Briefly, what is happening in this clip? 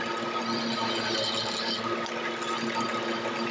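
Wood lathe running with a steady motor hum as it turns a gamari-wood spindle.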